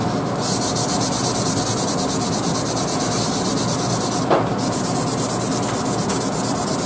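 Small hand-held sanding block with 800-grit paper dry-sanding a run in car paint, rubbing in rapid short strokes with a scratchy hiss. The rubbing starts just under half a second in and breaks off briefly twice.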